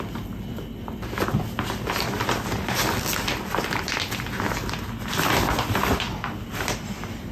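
Rustling and crinkling of a wipe rubbing a baby's hands, then of a coverall weaning bib being pulled off her, with the loudest rustle about five seconds in.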